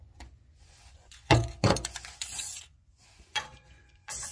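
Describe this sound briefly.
Aerosol spray paint can hissing in about six short bursts as paint goes onto the bare metal around a freshly drilled hole in a van's floor.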